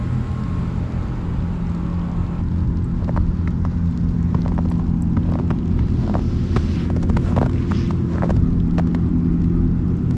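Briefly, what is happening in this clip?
Steady low drone of an idling engine or machinery.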